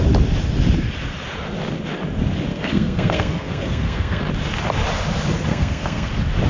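Wind rumbling on an action camera's microphone as a snowboard rides through deep powder, the board hissing through the fresh snow.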